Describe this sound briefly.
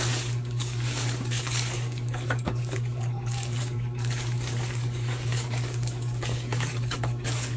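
Plastic courier pouch crinkling and rustling as it is torn open and pulled off a cardboard box.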